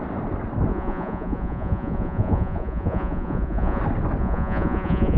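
Strong, gusty wind buffeting the microphone aboard a small sailing keelboat: a continuous rumbling roar that swells and eases with the gusts, with the rush of choppy water along the hull beneath it.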